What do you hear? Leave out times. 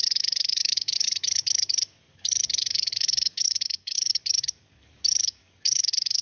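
Javan tesia singing.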